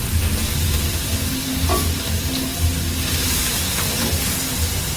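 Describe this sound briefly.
Cubes of raw pork sizzling steadily as they sear in a hot cast-iron skillet.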